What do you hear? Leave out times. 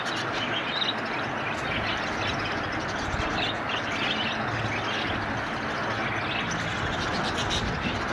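A large flock of budgerigars chattering and chirping together, many voices overlapping in a continuous twitter.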